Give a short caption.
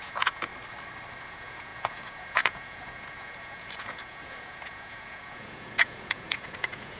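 Irregular light clicks and taps of a screwdriver working small screws out of a plastic battery charger case and its circuit board, with the plastic housing being handled and opened.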